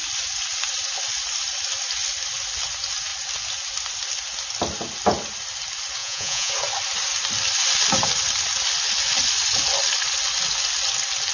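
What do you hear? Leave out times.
Sliced red onion sizzling in hot oil in a pan.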